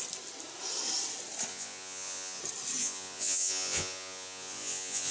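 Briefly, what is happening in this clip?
Santoku knife slicing raw chicken breast on a cutting board, with wet handling of the meat and scattered taps of the blade on the board.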